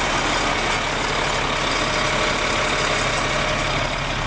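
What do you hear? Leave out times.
Diesel engine of a Sterling LT9500 heavy truck idling steadily, heard from inside the cab.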